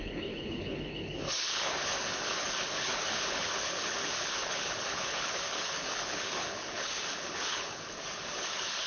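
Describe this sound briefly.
Security fog cannon firing.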